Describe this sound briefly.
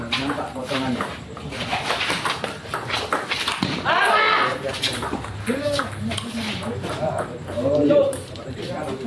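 Table tennis rallies: the ball clicking off the paddles and the table again and again, mixed with people's voices and calls.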